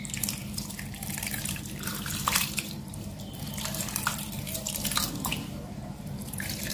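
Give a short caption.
Tamarind water trickling and dripping from a hand squeezing soaked tamarind pulp into a clay pot, faint, with scattered small drips and splashes.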